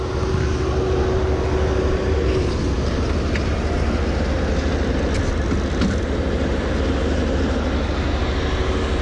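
Skid steer loader engines running steadily while lifting a heavy sleeper bunk off a semi truck: a loud low drone with a steady hum above it.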